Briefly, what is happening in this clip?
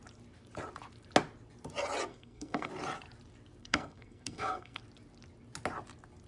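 Metal spoon stirring thick curry and fresh greens in a stainless steel saucepan: irregular wet scraping strokes and clicks of the spoon against the pan, some strokes louder than others.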